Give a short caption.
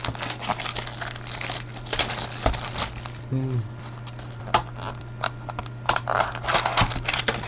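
Foil wrappers of trading-card packs crinkling and tearing as they are ripped open by hand, in repeated bursts, over a steady low hum.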